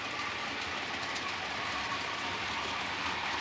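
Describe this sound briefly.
Model railway trains running on the layout's track.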